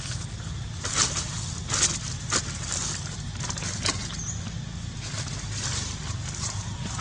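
Irregular crunching and crackling of dry leaf litter, a few sharp crackles loudest between about one and two and a half seconds in, over a steady low rumble.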